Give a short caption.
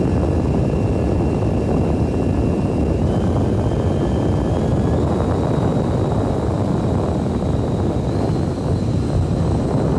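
Electric ducted fan of a Freewing F-35 RC jet run up on the bench: a loud rushing blast with a whine that steps up in pitch as the throttle is raised.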